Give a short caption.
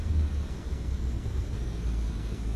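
Steady low rumble of engine and road noise inside a moving car.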